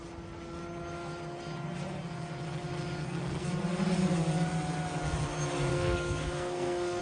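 RC model aircraft motors and propellers buzzing with a steady pitch, growing louder over the first few seconds as a model comes closer.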